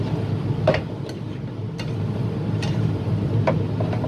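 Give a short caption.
Spatula stirring chunks of goat meat in a large metal wok, knocking and scraping on the pan in irregular clicks.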